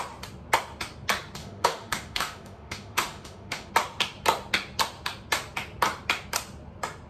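Hand-clapping game: two players' palms slapping together and against each other's hands in a quick, steady rhythm of about four claps a second, breaking off a little before the end when the round falls apart.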